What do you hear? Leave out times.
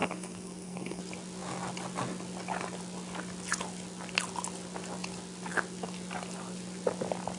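Close-miked chewing and biting of whole wheat toast with peanut butter: scattered soft crunches and mouth clicks. A steady low hum sits underneath.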